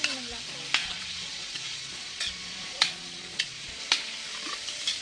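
Pork sizzling in hot oil in a wok (kawali), stirred with a spatula that scrapes and knocks against the pan about seven times; the pork has started sticking to the bottom of the pan.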